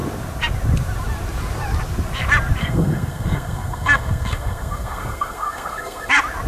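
Wild goose honking: about eight short, separate calls spaced out over several seconds, the last one the loudest, from a goose flying in overhead.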